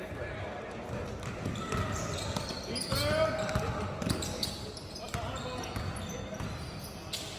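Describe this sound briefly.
Basketball game in a large gymnasium: the ball bouncing and knocking on the hardwood court amid indistinct shouts and voices of players and onlookers, echoing in the hall.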